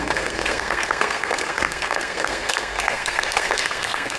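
Audience applauding, a patter of separately audible hand claps that cuts off suddenly at the end.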